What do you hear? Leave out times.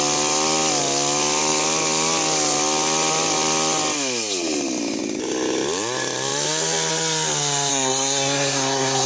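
Petrol chainsaw running at high revs while cutting into a dry tree stump.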